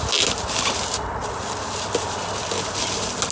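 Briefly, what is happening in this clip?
Sellotape being pulled and ripped off a bubble-wrapped package, the plastic wrap crinkling.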